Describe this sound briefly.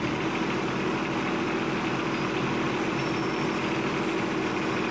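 Bobcat 418 mini excavator's diesel engine running steadily as it digs.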